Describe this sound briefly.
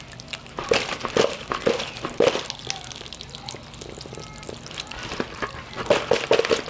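Freshly fried pork rinds crackling as they cool on kitchen paper.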